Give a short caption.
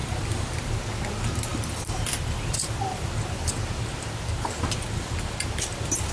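Scattered light clicks and taps of small camera parts and hand tools being handled during disassembly of a compact camera.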